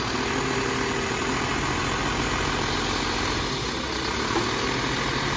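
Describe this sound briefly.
Mack LEU garbage truck with a McNeilus Atlantic front-loader body running as its forks lift a Curotto-Can over the cab and dump it into the hopper.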